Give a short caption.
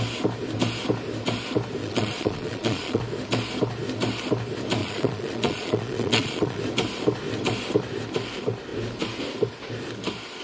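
Schoenner Lipsia model steam engine running.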